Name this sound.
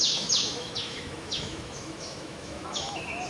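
bird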